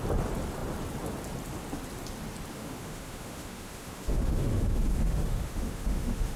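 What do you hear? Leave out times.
Heavy rain falling steadily through a thunderstorm, with thunder.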